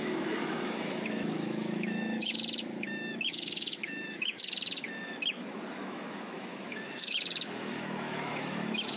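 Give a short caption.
Prinia (prenjak) calling.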